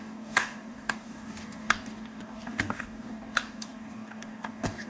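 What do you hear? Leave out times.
Irregular small clicks and light scrapes as a thin plastic pry card is worked along the seam of a smartphone's back cover, popping it off its clips, with a few quick clusters of clicks; a faint steady hum runs underneath.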